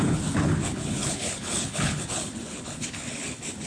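Chalk scratching on construction paper in short, irregular strokes, pressed down hard to lay on colour. It is faint, with the firmer strokes in the first half, one about two seconds in.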